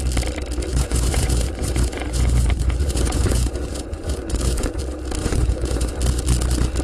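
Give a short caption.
Action-camera recording of a mountain bike ridden fast down a dirt trail: heavy wind rumble on the microphone, with the bike's tyres crunching over the dirt and frequent knocks and rattles over bumps.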